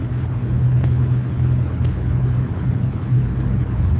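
A steady low engine rumble, like a motor vehicle running nearby, with a few faint clicks over it.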